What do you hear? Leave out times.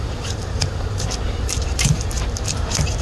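Scales being scraped off an opaleye perch by hand: a faint run of short, irregular scratchy clicks, stroke after stroke.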